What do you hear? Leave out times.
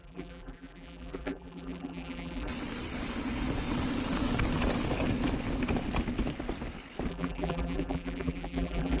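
Mountain bike riding down a rough dirt trail: tyres rolling and crunching over dirt and stones, with irregular knocks and rattles from the chain and frame over bumps.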